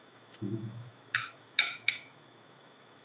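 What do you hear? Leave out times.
Metal spoons clinking and scraping against ceramic plates while scooping rice.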